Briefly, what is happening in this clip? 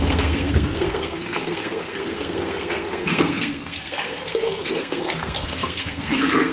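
A thin stream of tap water pouring steadily into a full plastic bucket, with a parrot bathing in the falling water, splashing as it spreads its wings and tail.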